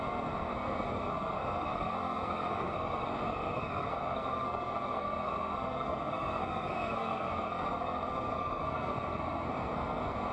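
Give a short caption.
Junior Honda quarter midget's small single-cylinder Honda engine running hard throughout, heard from on board the car.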